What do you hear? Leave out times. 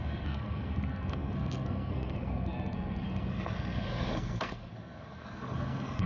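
Skateboard wheels rolling on concrete with a steady low rumble, broken by sharp clacks of the board striking the ground.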